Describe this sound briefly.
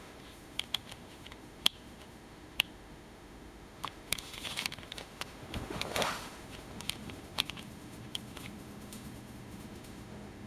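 A dog digging: irregular clicks and scratches of claws.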